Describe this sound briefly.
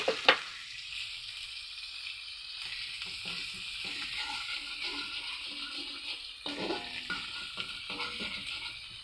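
Chopped aromatics frying in hot oil in a wok.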